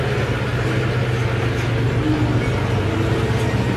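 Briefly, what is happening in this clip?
John Deere 5105 tractor's diesel engine running steadily with a low, even drone as it tows a trailer loaded with soil and rocks.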